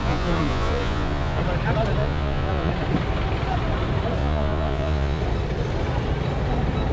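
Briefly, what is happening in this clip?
Roadside traffic noise at a bus stop: a loud, steady low rumble.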